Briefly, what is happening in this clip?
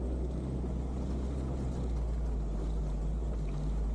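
Engine of an off-road competition 4x4 running under load at low revs, heard from inside the cab.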